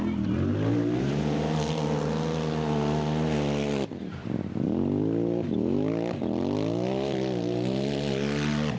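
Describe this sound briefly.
Off-road UTV engine revving hard.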